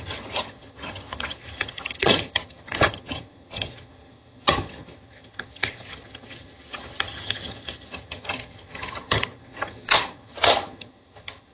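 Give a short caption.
Plastic sleeves and cardboard packaging being handled, crinkling and rustling in short spells, with a few sharp taps and clicks in between.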